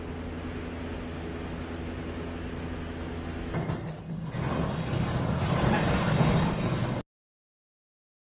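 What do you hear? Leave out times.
Arc welding a new hook onto a steel excavator bucket: a steady machine hum.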